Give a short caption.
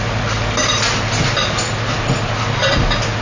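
A spoon and dishes clinking at a table, with several separate light knocks, one of them a bottle set down on the wooden tabletop.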